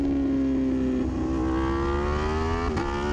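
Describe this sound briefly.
Aprilia Tuono V4 1100's V4 engine on the overrun as the bike slows.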